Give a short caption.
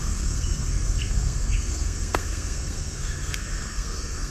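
Steady high-pitched insect chorus, over a low rumble on the microphone.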